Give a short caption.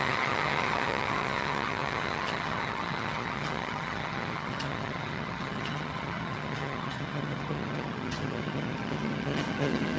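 Two coupled EN57 electric multiple units pulling in along the platform, wheels clacking over the rail joints.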